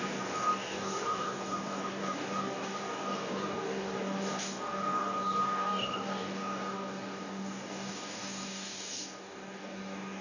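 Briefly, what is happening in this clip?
Comeng electric suburban train rolling slowly alongside a platform.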